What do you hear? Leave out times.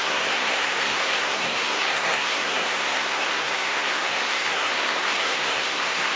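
Steady rushing of a fast river's rapids, with a few faint crackles from a wood fire.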